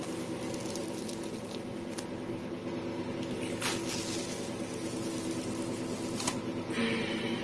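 Soft rustling and a few brief crackles as an adhesive detox patch is peeled off skin and handled, over a steady low hum.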